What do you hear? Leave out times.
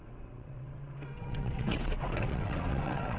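Car driving with steady road and engine rumble heard through a dashcam.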